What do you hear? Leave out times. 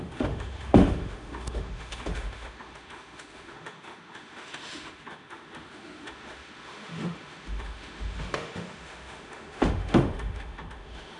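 Irregular metal clanks and knocks as a Kawasaki V-twin engine is set down into a John Deere Z810A zero-turn mower's frame, with a rattle from the fuel gauge float inside the mower's fuel tank.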